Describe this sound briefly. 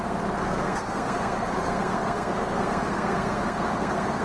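Zetor 7245 tractor's diesel engine idling steadily.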